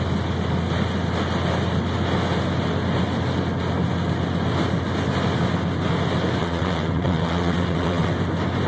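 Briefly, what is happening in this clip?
Heavy rain on a car and tyres hissing on a water-covered highway, heard from inside the cabin over a steady low engine drone.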